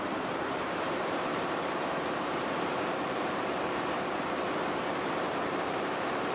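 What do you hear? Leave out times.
Steady mechanical din of a long row of multi-head embroidery machines running.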